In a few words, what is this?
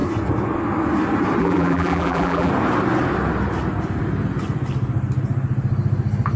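vehicle engine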